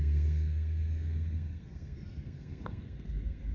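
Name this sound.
rumble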